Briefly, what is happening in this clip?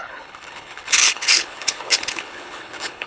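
Plastic keycaps and their clear plastic tray clicking and clattering as they are handled, in two louder clusters of sharp clicks with lighter ticks between.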